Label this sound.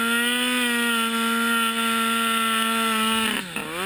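snowmobile engine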